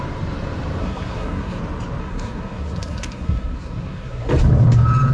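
Low, steady rumble of motor vehicles in a street. Nearly four and a half seconds in, a louder engine drone with a steady low pitch comes in suddenly, as a vehicle passes close by.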